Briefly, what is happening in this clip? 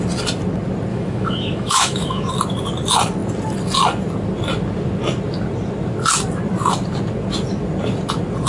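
Close-up crunching of thin and ridged potato chips being bitten and chewed.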